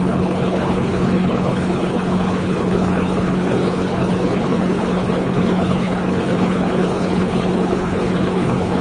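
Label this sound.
machine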